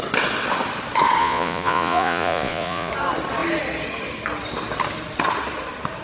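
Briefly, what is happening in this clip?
Pickleball paddles striking the hard plastic ball: an irregular string of sharp pops, each with a short ring and echo in the large indoor hall, going on throughout as rallies are played.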